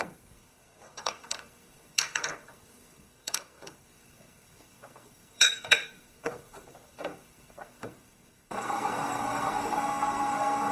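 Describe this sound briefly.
Sharp metallic clicks and knocks of hands setting up work on a vertical milling machine.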